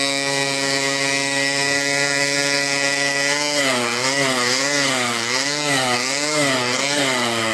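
Super Tigre G20 two-stroke model diesel engine running at full speed with its propeller. It runs at a steady pitch, then from about three and a half seconds in its speed rises and falls in quick, even swings.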